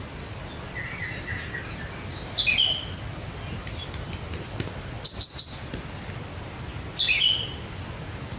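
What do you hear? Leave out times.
Outdoor nature ambience: a steady high-pitched insect drone runs throughout.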